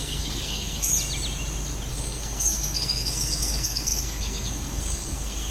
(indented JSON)
{
  "title": "Pearson Mill State Recreation Area, S 300 W, Wabash, IN, USA - Under the willow trees, Pearson Mill State Recreation Area",
  "date": "2020-07-23 19:18:00",
  "description": "Under the willow trees, Pearson Mill State Recreation Area. Recorded using a Zoom H1n recorder. Part of an Indiana Arts in the Parks Soundscape workshop sponsored by the Indiana Arts Commission and the Indiana Department of Natural Resources.",
  "latitude": "40.67",
  "longitude": "-85.84",
  "altitude": "240",
  "timezone": "America/Indiana/Indianapolis"
}